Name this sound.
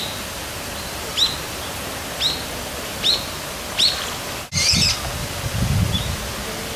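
bird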